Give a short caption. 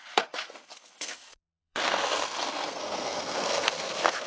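Skateboard wheels rolling on concrete, with sharp wooden clacks of the board popping and landing. The sound breaks off abruptly several times between short clips.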